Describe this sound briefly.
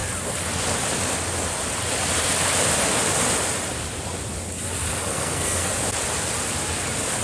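Small waves breaking and washing up a sandy beach.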